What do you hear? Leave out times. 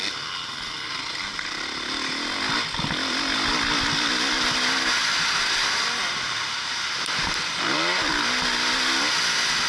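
Motocross bike engine heard from an onboard camera while riding a dirt track, revving up and down through the gears as it accelerates and backs off for corners. A few sharp knocks come through.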